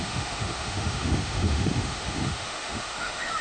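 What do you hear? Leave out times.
Ground-level fountain jets spraying and splashing, a steady hiss of falling water.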